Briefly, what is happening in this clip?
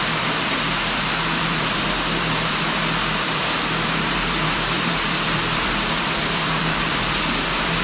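A waterfall pouring into a pool: a steady, even rush of falling water.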